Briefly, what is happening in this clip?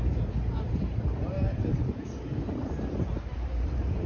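Wind rumbling and buffeting on the microphone, with faint chatter from a crowd of passers-by.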